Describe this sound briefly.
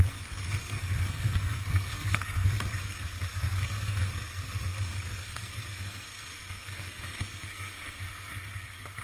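Plastic sled sliding fast down a snowy slope.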